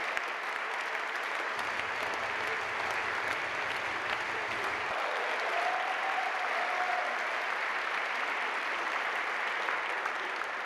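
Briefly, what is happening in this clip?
Audience applauding after a table tennis rally.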